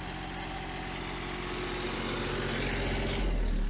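Gen-Pac truck auxiliary power unit, a small diesel generator, running steadily with a noisy housing rattle. The owner blames the rattle on a broken piece under its cover. It grows louder near the end as it is heard up close.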